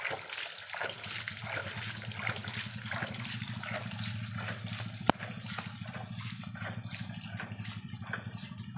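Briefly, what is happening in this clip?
Homemade 4-inch PVC hydraulic ram pump (hydram) running.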